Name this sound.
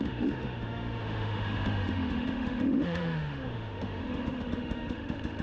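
engine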